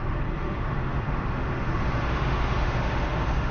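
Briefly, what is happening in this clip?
Road and engine noise heard from inside a car driving at about 50 km/h: a steady low rumble with tyre hiss.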